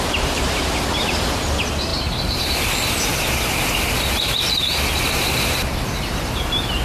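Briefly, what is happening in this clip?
Outdoor ambience.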